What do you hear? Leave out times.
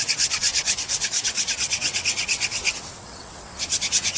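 Friction-fire hand drill: a wooden spindle spun rapidly back and forth between the palms, grinding into a wooden hearth board with a fast, rasping rub.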